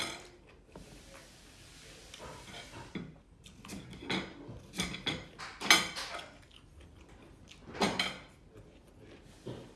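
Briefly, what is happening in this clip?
Knife and fork clinking and scraping against plates and a metal serving tray while someone cuts fruit and eats. The clinks come irregularly, with a few louder, sharper ones now and then.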